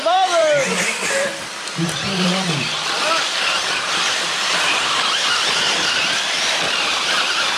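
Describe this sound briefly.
Electric 1/8-scale RC off-road buggies racing on a dirt track: a steady hiss and whine of motors and tyres that swells and fades as the cars pass.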